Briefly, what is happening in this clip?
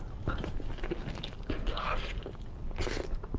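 Close-miked chewing of soft, creamy durian flesh: wet mouth sounds with a quick string of sharp lip smacks and clicks.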